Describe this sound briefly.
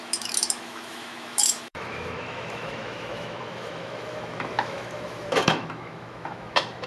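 A wooden spoon and a plastic spatula scraping and tapping against a nonstick frying pan while stirring textured soy mince, in short irregular clatters.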